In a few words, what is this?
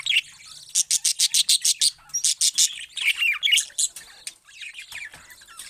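budgerigar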